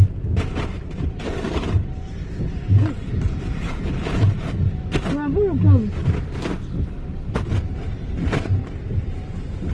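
Balloons and bags rustling and bumping as they are handled inside a car, a string of short knocks and crinkles. A brief gliding voice, like an 'ooh', comes about halfway through.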